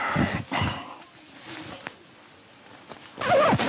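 Rustling of clothing and of things being handled, loudest in the first second. A short voice sound comes near the end.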